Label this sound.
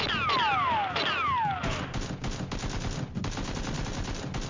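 gunfire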